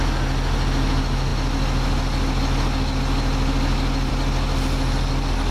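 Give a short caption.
Diesel engine of a 2004 Peterbilt 320 front-loading garbage truck running and working the hydraulic lift arms as a container is emptied and lowered.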